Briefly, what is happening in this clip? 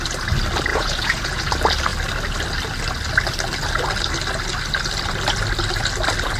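Steady trickle of running water pouring into a garden fish pond, with scattered small clicks and one brief louder sound late on.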